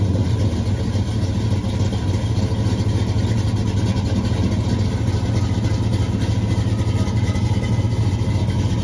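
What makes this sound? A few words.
car engine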